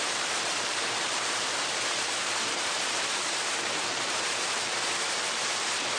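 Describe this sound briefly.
Airboat running at speed across open water: a steady, loud rushing noise from the engine and the large air propeller, with a faint even engine hum underneath.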